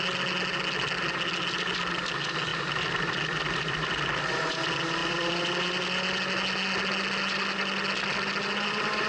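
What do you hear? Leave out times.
Motorcycle engine running at road speed under steady wind noise.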